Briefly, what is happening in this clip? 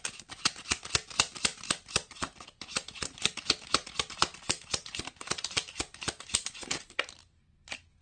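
A deck of oracle cards being shuffled by hand.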